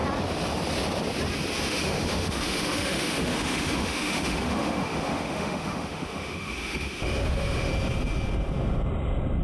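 Jet airliner running on the airport apron: a steady rushing noise with a thin high whine, and wind buffeting the microphone. A louder, deeper rumble comes in about seven seconds in.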